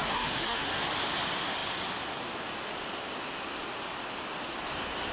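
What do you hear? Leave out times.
Sea surf breaking and washing over the boulders of a rocky shore: a steady rushing.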